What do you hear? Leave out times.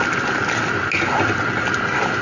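Stirring in a metal cooking pot of chicken curry with a wooden spoon.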